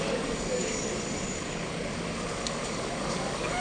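City street traffic: a steady hum of cars and buses passing, with faint voices of passers-by.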